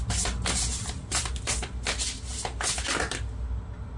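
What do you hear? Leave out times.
A deck of cards being shuffled by hand.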